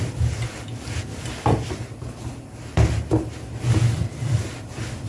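A white rolling pin rolling out soft yeast dough on a floured stainless-steel worktop: a low rumbling rub, broken by a few sharp knocks, the loudest about two and a half seconds in.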